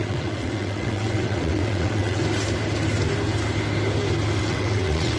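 Steady low rumble with a faint constant high whine.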